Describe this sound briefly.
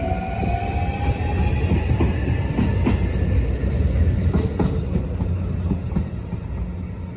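JR Shikoku 7200 series electric train accelerating away.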